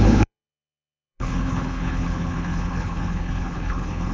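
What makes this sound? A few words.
car engine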